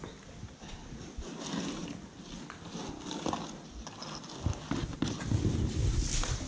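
Footsteps on a debris-strewn concrete floor: irregular crunching knocks and scrapes of boots on rubble. A low rumble joins about four and a half seconds in.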